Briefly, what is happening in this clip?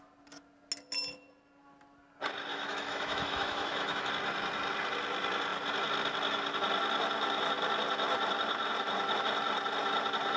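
Milling machine spindle running an 18 mm four-flute HSS end mill, plunge-cutting straight down into ST41 steel. A steady hum with a few light clicks.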